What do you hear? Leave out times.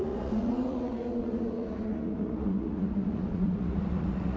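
City street traffic: vehicle engines running and passing.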